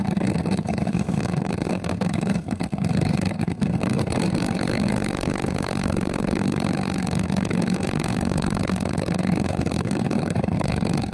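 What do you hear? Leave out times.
Bicycle tyres rolling over a loose gravel road while coasting at about 10 mph: a steady low rumble with frequent small crunches and rattles.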